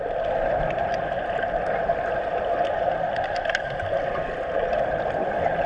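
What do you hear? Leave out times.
Pool water churning and gurgling heard from under the surface for most of the first two thirds, a steady muffled wash. Later the sound breaks up into choppy splashing and sloshing as the water surges at the surface.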